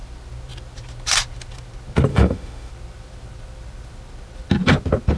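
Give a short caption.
Scattered clicks and knocks of a 3D-printed plastic assembly and hand tools being handled on a wooden tabletop.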